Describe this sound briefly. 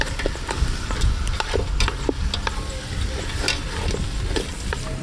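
Chicken pieces stir-fried in a pot, sizzling steadily while a utensil scrapes and clacks irregularly against the pot.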